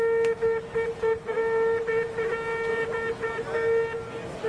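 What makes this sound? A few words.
horn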